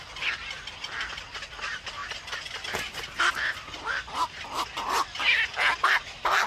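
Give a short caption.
Black-crowned night herons calling at the nest.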